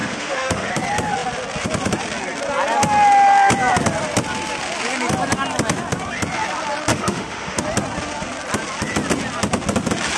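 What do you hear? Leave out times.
Aerial fireworks going off in quick succession, many sharp bangs and crackles, with the voices of a crowd underneath.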